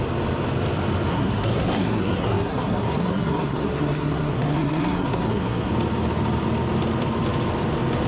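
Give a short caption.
Cabin sound of a Wright Eclipse Gemini 2 double-decker bus on the move: a steady low engine drone with a thin high whine running over it and scattered light rattles and clicks.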